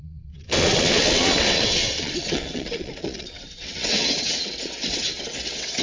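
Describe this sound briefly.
A low rumble.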